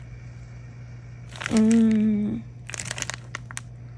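Thin plastic zip-top bag holding a wax melt bar crinkling in the hands: a few crackles at the start and a cluster of them past the middle. In between, a woman lets out a drawn-out 'mmm' of about a second as she smells the wax, which is the loudest sound.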